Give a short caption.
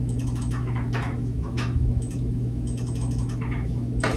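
Small, scattered plastic clicks and ticks from IV tubing and its roller clamp being handled while the secondary medication line is slowly primed, over a steady low hum.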